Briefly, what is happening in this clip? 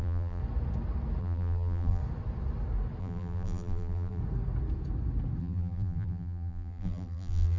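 In-cabin sound of a 2008 Acura TL's J-series V6 and tyres on the road while driving.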